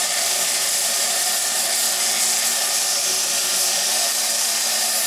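A homemade belt grinder built on a bench grinder motor runs steadily with a humming motor while a flat metal bar is ground against the abrasive belt, giving a steady hissing grind. The grind breaks off briefly about five seconds in, then carries on.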